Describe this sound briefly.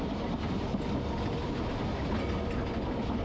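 Vintage Manx Electric Railway tram car running along its narrow-gauge track: a steady rumble of wheels on rails with occasional clicks over rail joints.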